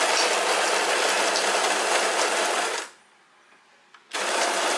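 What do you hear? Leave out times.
The SMEG EGF03's built-in coffee grinder grinding espresso beans into a metal dosing cup.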